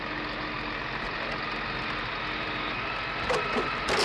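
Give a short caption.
Crane-fed mobile wood chipper's engine and hydraulics running steadily, with a whine that rises and falls in pitch as the loading crane moves.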